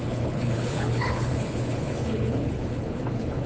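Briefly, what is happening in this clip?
Indoor crowd ambience: distant voices chattering over a steady low hum.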